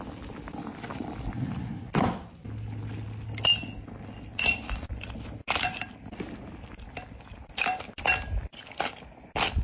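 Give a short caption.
A metal ladle clinking and scraping against a pot and bowl while seafood boil is served. The clinks are sharp and irregular.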